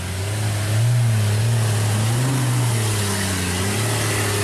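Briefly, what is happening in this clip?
Mud trucks' engines revving hard as they plow through a mud pit.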